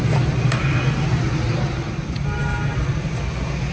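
A steady low motor rumble, with one sharp click just under a second in.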